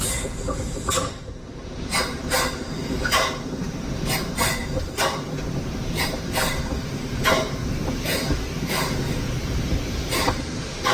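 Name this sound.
footsteps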